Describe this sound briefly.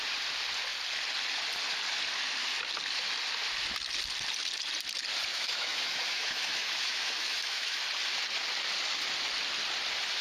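Small lake waves washing and splashing against shoreline rocks as a steady rushing wash.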